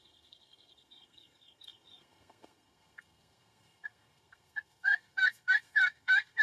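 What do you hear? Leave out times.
Turkey yelps made on a hand-held pot call worked with a wooden striker, imitating a hen.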